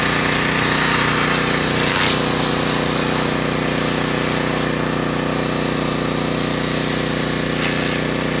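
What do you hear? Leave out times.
Align T-Rex 450 XL CDE electric RC helicopter in flight: a steady drone of its rotor blades and electric motor.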